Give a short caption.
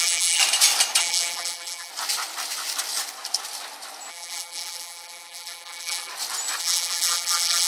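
Two dogs panting and scuffling as they play rough.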